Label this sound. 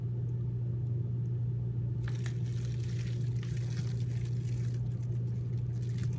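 plastic bag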